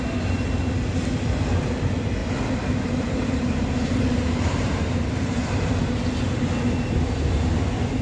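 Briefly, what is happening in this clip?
Autorack freight train rolling past with a steady rumble of wheels on rail.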